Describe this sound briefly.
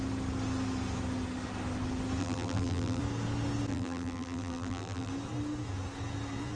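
Aircraft tug's engine running steadily under load while it tows an Airbus A321neo by a towbar.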